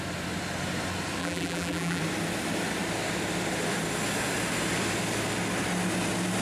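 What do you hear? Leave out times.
Diesel engine of a yellow 08-32U track tamping machine running as it travels along the track: a steady low engine note that steps up and down in pitch a few times, over a rushing noise.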